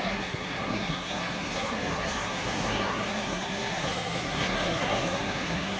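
Jet airliner on short final approach with its landing gear down: the engines make a steady noise.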